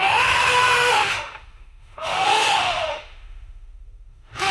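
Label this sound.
elephant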